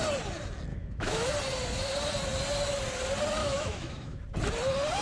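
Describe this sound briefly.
Surron L1e electric dirt bike riding over dirt jumps: the electric motor whines, its pitch rising and falling with the throttle, over loud wind and tyre noise.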